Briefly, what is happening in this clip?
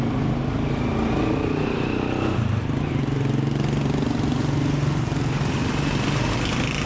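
City street traffic: a steady low engine rumble from vehicles, with indistinct voices of people in the background.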